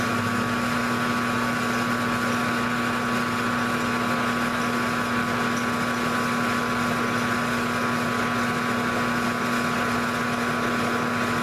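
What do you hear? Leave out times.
Grizzly G0705 mill/drill running at a steady speed, a steady hum and whine, while a two-flute end mill cuts a block fed slowly past it by the hand-cranked table.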